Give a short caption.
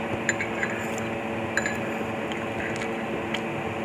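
Metal fork and spoon clinking and scraping against a bowl of lomi noodle soup, a dozen or so scattered light clinks, some with a short ring, over a steady background hum.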